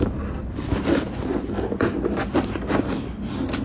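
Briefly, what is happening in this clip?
Plastic parts of a Roidmi Eva docking station being handled.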